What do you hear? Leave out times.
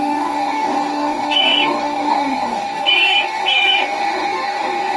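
Servonaut SMB sound unit in an RC excavator playing a simulated diesel engine sound through its small speaker, a steady tonal hum.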